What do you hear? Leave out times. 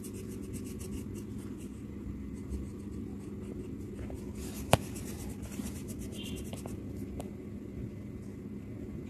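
Colour pencil scratching on paper in short, repeated strokes, over a steady low hum. One sharp click stands out late on.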